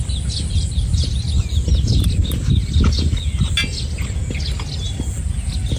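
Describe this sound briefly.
Birds chirping in quick, short, repeated notes over a low, uneven rumble.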